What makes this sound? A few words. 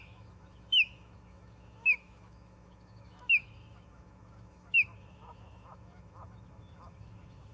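osprey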